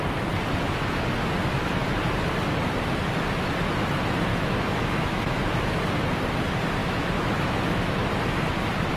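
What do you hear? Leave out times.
Steady rushing of a waterfall, an even noise of falling water that does not change.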